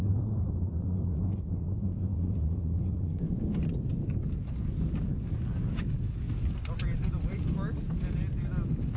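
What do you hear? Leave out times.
Steady low rumble of wind buffeting the microphone in an open field.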